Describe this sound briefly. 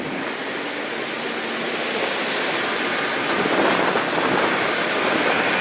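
Boeing 787-9 Dreamliner's jet engines on landing approach: a steady rushing drone with engine tones that slide up and down.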